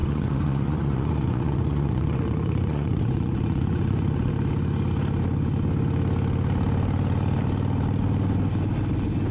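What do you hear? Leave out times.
Harley-Davidson Sportster Iron 883's air-cooled 883 cc V-twin engine running steadily at cruising speed, heard from the rider's seat.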